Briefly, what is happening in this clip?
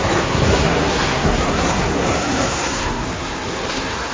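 Waves washing and splashing against jetty rocks, with wind buffeting the microphone.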